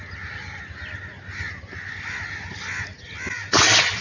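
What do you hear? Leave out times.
Crows cawing repeatedly in short calls.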